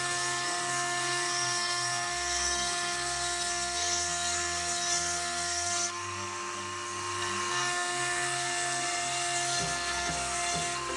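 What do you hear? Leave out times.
Handheld Gamma mini rotary tool running at a steady speed, its motor whining while a small bit grinds a hissing line into a wet glass bottle.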